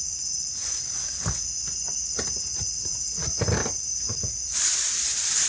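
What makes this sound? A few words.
insects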